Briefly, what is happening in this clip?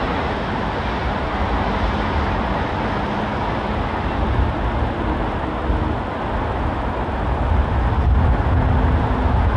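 Steady city road traffic noise, a continuous wash of passing vehicles with low rumbling swells now and then.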